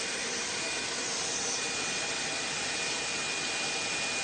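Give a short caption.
EVA spiral vacuum-hose extrusion line running: a steady, loud machine noise of motors and drives.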